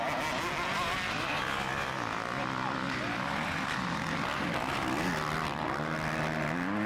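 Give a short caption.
Several motocross bikes' engines revving as the bikes pass one after another through a corner, the pitch rising and falling as the throttles open and close.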